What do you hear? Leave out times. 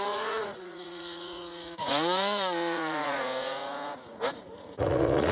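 Honda CBX1000 inline-six motorcycle engine revving through the gears as the bike rides past, rising and falling in pitch.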